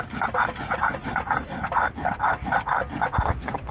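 Stone roller grinding soaked rice on a stone slab (shil-nora): quick, rhythmic wet scraping strokes, about four a second. One sharp knock about three and a half seconds in.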